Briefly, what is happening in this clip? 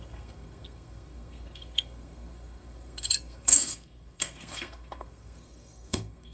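Scattered small metal clinks and knocks of hand tools on a steel workbench: a wrench fitting a cutoff wheel onto an air die grinder's mandrel, and an air hose quick-coupler being brought to the grinder's inlet.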